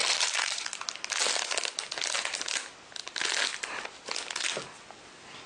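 Thin clear plastic squishy bag crinkling as it is handled, in a string of short rustles that die down about five seconds in.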